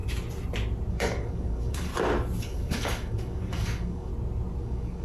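A handful of light clicks and taps from hands handling wires and small parts inside an electric scooter's stem, the sharpest about halfway through.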